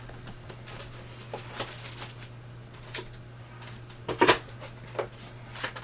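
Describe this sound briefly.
Trading cards and their packaging being handled at a table: scattered light clicks and rustles.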